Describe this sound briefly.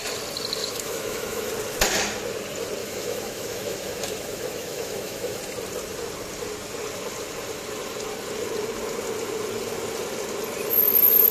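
Traub automatic lathe cutting SS 304 stainless steel.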